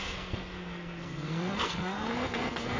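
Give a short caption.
Nissan Silvia S15 Spec R's turbocharged SR20DET four-cylinder heard from inside the cabin, accelerating through the gears. Its pitch climbs with each pull and drops at each shift, and a high whine rises with the revs and cuts off.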